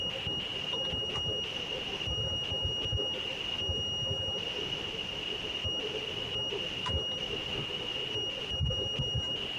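A faint, steady high-pitched tone held at one pitch over near-silent background hiss, with a soft low thump near the end.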